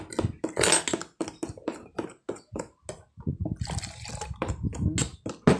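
A metal utensil stirring a wet batter in a stainless steel mixing bowl: quick, wet, sloshing strokes, several a second, with a brief pause about halfway, then softer strokes.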